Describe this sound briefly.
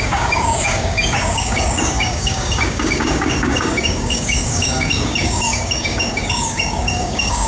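Several birds chirping with short, falling high calls.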